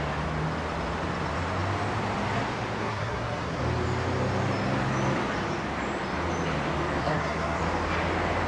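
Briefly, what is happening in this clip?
Class 20 diesel locomotives, with English Electric engines, running steadily as they haul a weedkiller train slowly toward the listener.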